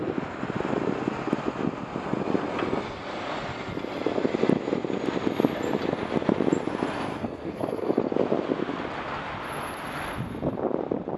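Road traffic noise and irregular wind buffeting on the microphone of a camera moving along a bus lane beside slow traffic, with a truck close alongside around the middle.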